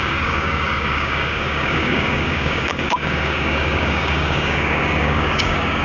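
Steady street ambience with distant traffic. About two and a half seconds in come two sharp clicks, a third of a second apart.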